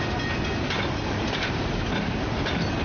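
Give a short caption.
Covered hopper wagons of a freight train rolling past close by: a steady rumble of wheels on rail.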